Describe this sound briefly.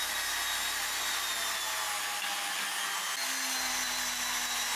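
Small electric rotary tool spinning at high speed with an abrasive point against a metal vase, a steady high whine over grinding hiss.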